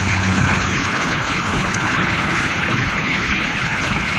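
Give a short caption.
Road noise inside a moving car: steady engine hum and tyre rumble from cruising on a highway.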